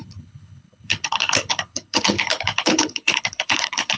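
Typing on a computer keyboard: a quick, dense run of key clicks starting about a second in.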